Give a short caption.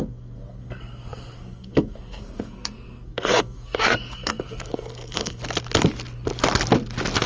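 Trading cards and their packaging being handled by hand.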